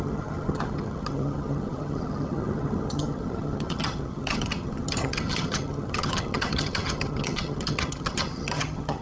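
Computer keyboard keys being pressed in short irregular clicks, as single keys and shortcut combinations. The clicks are sparse at first and come thicker in the second half, over a low steady background hum.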